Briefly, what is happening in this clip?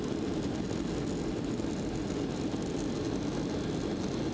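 Steady jet-engine and airframe rumble heard inside the cabin of a Boeing 757 rolling along the ground, deep and unchanging throughout.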